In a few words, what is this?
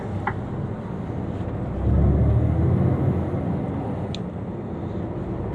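truck engine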